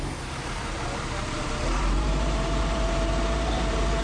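Bucket truck engine running under the Altec aerial boom. About two seconds in, it speeds up with a rising whine and then holds a steady, louder, higher-pitched hum as the boom swings the bucket.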